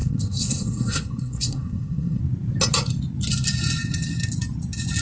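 Old, hardened toilet wax ring being scraped and picked off the porcelain outlet horn of a toilet: several short, faint scratchy scrapes, the longest about three and a half seconds in, over a low steady background rumble.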